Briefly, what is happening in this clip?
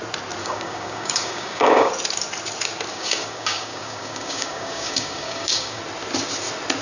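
Stiff paper being folded and pressed flat by hand.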